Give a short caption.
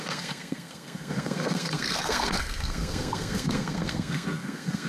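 A hooked sea trout splashing and thrashing at the water's surface as it is played in to the bank, in two bouts.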